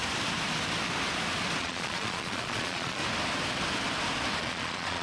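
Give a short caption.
A large waterfall: falling water rushing steadily in an even hiss.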